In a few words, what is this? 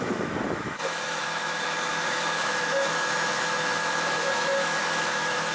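fire engine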